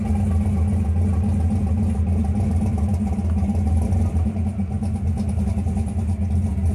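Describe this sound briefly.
Supercharged V8 of an IROC Camaro, a large blower standing up through the hood, running at a steady idle with a deep drone as the car creeps away.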